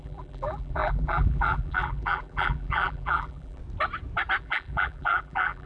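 Turkey yelping: two runs of short, evenly spaced yelps, about three a second, with a brief pause about three seconds in; the second run starts with a few quicker notes.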